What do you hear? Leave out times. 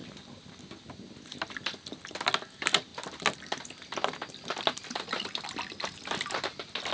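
Metal utensil scraping and clinking in a stainless steel pan of mushroom broth cooking over a wood fire, with the fire crackling.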